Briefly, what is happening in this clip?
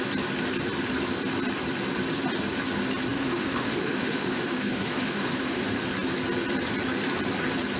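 Steady rush of running water.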